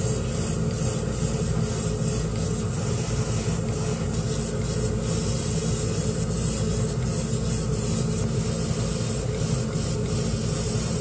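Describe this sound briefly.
Airbrush spraying clear coat: a steady hiss of compressed air and paint mist over a low, even motor hum.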